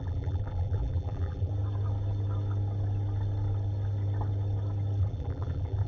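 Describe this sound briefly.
Aquarium pump running with a steady low hum, under a continuous gurgling and trickling of water.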